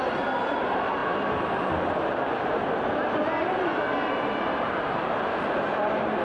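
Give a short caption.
Crowd chatter in a gymnasium: many people talking at once in a steady hubbub of overlapping voices, with no single voice standing out.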